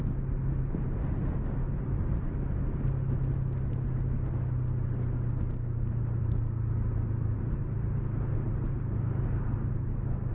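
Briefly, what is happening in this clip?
Yamaha MT-03 motorcycle engine running at a steady cruise, heard from the rider's seat with wind noise.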